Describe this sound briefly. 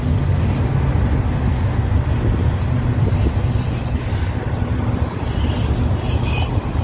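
Union Pacific double-stack intermodal train rolling past: a steady low rumble of steel wheels on rail, with brief high-pitched wheel squeals now and then.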